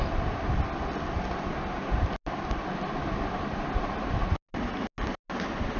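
Steady low, rumbling background noise, broken by several brief dropouts where the sound cuts out completely, one about halfway and a few close together near the end.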